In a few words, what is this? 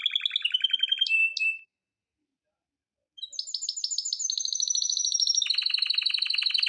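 canary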